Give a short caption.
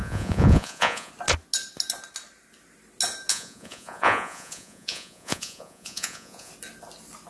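Plastic spoon stirring melted butter in a small ceramic bowl: scattered clicks and scrapes of the spoon against the bowl.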